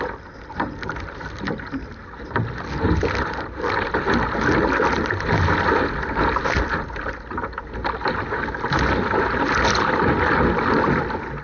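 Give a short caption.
Water rushing and splashing around a sea kayak paddled through rough, choppy sea, with waves slapping the hull and spray breaking over the deck in irregular loud surges.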